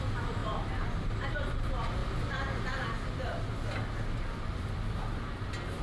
北門市場, Hsinchu City - in the market
At the door of the market, Binaural recordings, Sony PCM D100+ Soundman OKM II
Hsinchu City, Taiwan